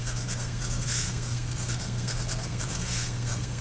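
Pen writing on paper: a run of short, faint scratchy strokes as words are written out, over a steady low hum.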